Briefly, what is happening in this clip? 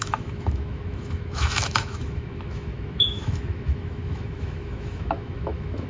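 Knife cutting and tearing cauliflower florets off the head on a wooden cutting board.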